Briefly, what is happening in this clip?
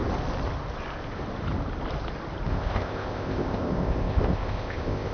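Strong wind blowing across the microphone, over the steady wash of choppy, wind-blown bay water.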